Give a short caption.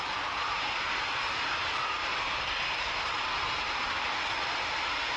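Eurofighter Typhoon's twin EJ200 turbofans running at taxi power as the jet taxis past.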